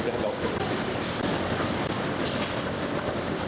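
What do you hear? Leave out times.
Long escalator running, a steady noisy hum from its moving steps and handrail, picked up by a camera riding on the handrail.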